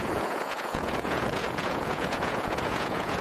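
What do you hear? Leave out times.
Wind rushing and buffeting over the camera microphone on a moving motorcycle, a loud steady roar that covers the bike's own sound.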